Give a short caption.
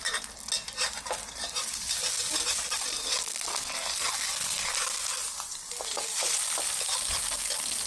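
Food sizzling and frying hard in a hot pan at a street-food stall, stirred with a metal utensil that scrapes and knocks against the pan many times.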